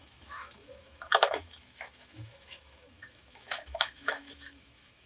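Hands working with potting soil and a plant pot while repotting a succulent: scattered soft crunches, rustles and clicks, loudest about a second in and again around four seconds.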